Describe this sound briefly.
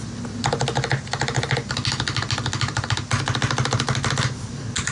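Typing on a Tofu65 65% mechanical keyboard with lubed Gateron Ink Black v2 linear switches in a brass plate and pudding keycaps: a steady, irregular run of keystroke clacks.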